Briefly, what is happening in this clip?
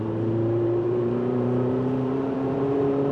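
2006 Ford Fiesta ST150's 2.0-litre four-cylinder engine, with a cone air filter and resonator-delete exhaust, heard from inside the cabin as the car pulls through the gears.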